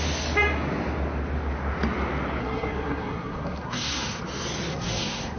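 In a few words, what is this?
broom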